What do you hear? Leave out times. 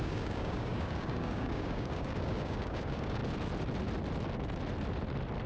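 Suzuki SV650's 645 cc V-twin engine running at speed on track, heard mostly through heavy wind rushing over the microphone.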